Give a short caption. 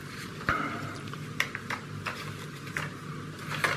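Scattered light clicks and taps of small plastic model-kit parts being handled, about ten in all, over a faint low hum.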